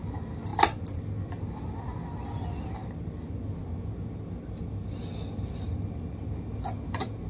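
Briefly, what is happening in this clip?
A cat playing with a fabric-covered toy: about ten sharp clicks and rattles, irregularly spaced, as it paws and pounces on the toy, over a steady low hum.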